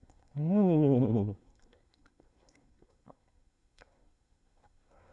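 A man's drawn-out voiced exclamation of enjoyment, rising then falling in pitch for about a second, about half a second in. It is followed by soft eating sounds: chewing and light clicks of chopsticks on a small plate.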